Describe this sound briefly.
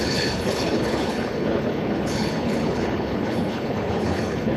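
Mahanagri Express passenger train running on the line, a steady rumble and clatter of the coaches on the track.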